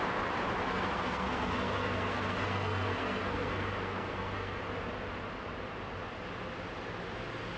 Xida Rd., East Dist., Hsinchu City - Underground lane
Traffic sound, Underground lane
Zoom H2n MS+XY
13 February 2017, 14:56